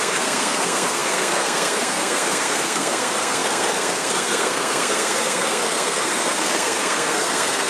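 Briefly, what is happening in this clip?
Mountain stream rushing over boulders: a steady rush of white water with no breaks.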